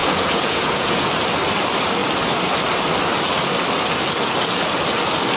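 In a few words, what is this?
rain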